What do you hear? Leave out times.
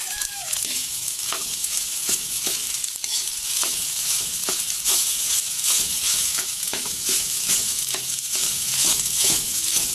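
Garlic fried rice frying in margarine in a wok, sizzling steadily while a metal spoon stirs and scrapes it against the pan in short clicks.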